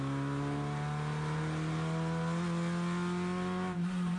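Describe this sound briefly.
Race car engine heard from inside its cabin under hard driving. The revs fall and climb several times as it slows for bends and accelerates out of them, with a brief blip of revs shortly before the last climb.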